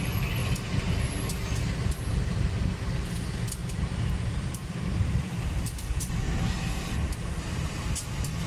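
CC 203 diesel-electric locomotive running as it rolls slowly past hauling passenger coaches: a steady low engine and wheel rumble, with a few short, faint high squeaks now and then.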